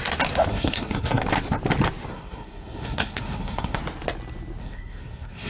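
A paper leaflet being handled and turned over: a quick flurry of crinkles and rustles, then a few scattered paper crackles and a short soft rustle near the end.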